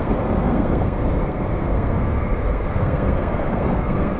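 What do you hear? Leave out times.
Motorcycle running at road speed, its engine rumble mixed with wind rushing over the camera microphone in a steady, unbroken noise.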